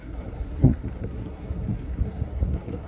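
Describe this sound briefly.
Wind buffeting the microphone outdoors.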